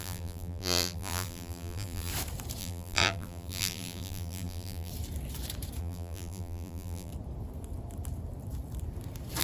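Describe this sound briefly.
Dead leaves and pine needles rustling and crackling as they are handled and heaped into a tinder pile, in scattered short bursts.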